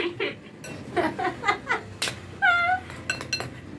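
Several short, high-pitched mewing cries, one about two-thirds of the way through with a dipping pitch, and a sharp clink of a steel spoon against a ceramic bowl a little before it.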